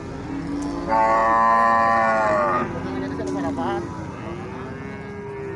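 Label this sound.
cow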